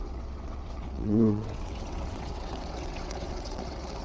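Kitchen tap running steadily, its stream splashing over raw chicken drumsticks being rinsed in the sink. A man's voice makes one short sound about one and a half seconds in.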